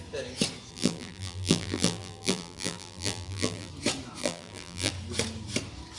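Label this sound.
shovel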